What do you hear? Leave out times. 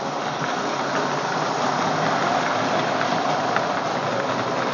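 Lionel O gauge model trains running on three-rail tubular track: a steady rolling rumble and clatter of wheels that swells as the cars pass close by and fades as they move away, with a few faint clicks from the rail joints.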